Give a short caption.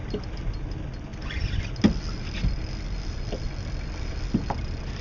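Fishing boat on open water: a steady low rumble of wind and water around the hull. Over it come scattered light knocks and clicks.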